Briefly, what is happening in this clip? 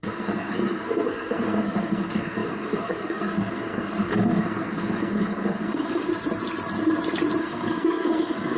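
Tap water running into a sink over a dishwasher's mesh filter, with the rubbing and scrubbing of the filter by hand.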